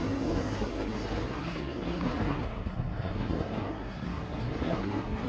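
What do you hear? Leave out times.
Motocross dirt bike engine running hard around a track, its pitch rising and falling repeatedly as the rider revs and shifts, heard close up from an onboard helmet camera.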